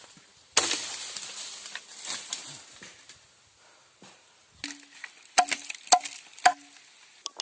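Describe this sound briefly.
Repeated hard strikes with a metallic clink. A few are spaced out with a scrape among them.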